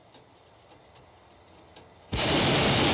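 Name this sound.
balloon burner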